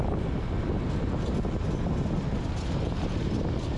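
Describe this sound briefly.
Wind buffeting the microphone of a moving vehicle, over steady road and engine noise.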